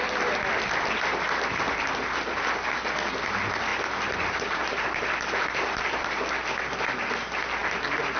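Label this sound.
applause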